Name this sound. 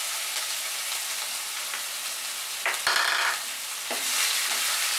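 frying onions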